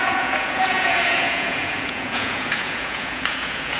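Ice hockey play: skates scraping the ice in a steady hiss, with voices calling in the first second or so and a few sharp clacks of sticks on the puck in the second half.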